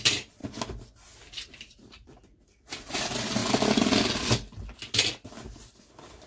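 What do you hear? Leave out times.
Box cutter slitting the packing tape on a cardboard shipping box: scattered clicks.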